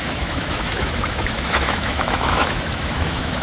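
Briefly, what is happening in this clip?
Steady wind rush and rumble on a phone microphone, with faint scattered crunches of footsteps on loose stones.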